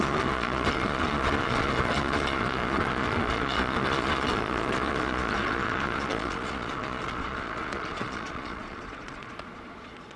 Leipzig-Halle Cargo Airport
cargo airport, Leipzig, Halle, military cargo flights, Background Listening Post
Schkeuditz, Germany, 11 August 2010